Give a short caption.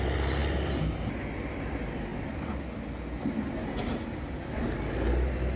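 Heavy diesel machinery running at a log yard: a steady low engine rumble.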